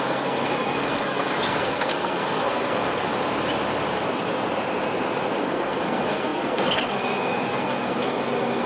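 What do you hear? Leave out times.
Scania CN94UA OmniCity articulated city bus heard from inside the cabin, pulling away from a stop.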